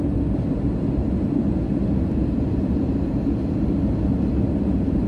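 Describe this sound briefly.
Airbus A320 cabin noise on approach, heard inside the cabin: a steady low rumble of airflow and engines, with a faint steady high tone above it.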